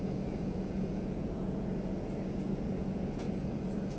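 Steady drone of an airliner cabin on the ground before takeoff, with a strong, even low hum. A couple of faint clicks near the end.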